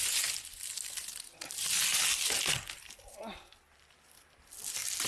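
A 100-watt flexible solar panel being peeled off a van roof: the double-sided tape tears away and the panel crackles in three bursts, with sharp cracks in the loudest, middle one. The crackling is the panel's cells breaking as it bends.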